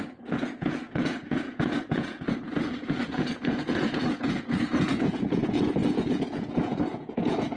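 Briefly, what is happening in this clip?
Small top-load washing machine running with bricks loaded in its drum, the load knocking and rattling rapidly against the tub.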